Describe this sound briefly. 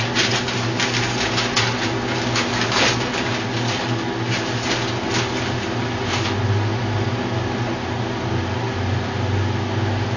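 A steady mechanical hum.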